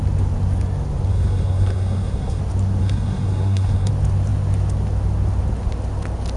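European starlings feeding at a food pile close to the microphone, with faint pecking taps and one short, harsh squawk about six and a half seconds in, over a steady low hum.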